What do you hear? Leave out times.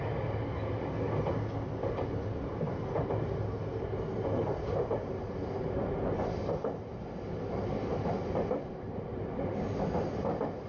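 JR West 321 series electric multiple unit running, heard from inside the KuMoHa 321 motor car with Toshiba traction equipment: steady running noise with the wheels clicking over rail joints.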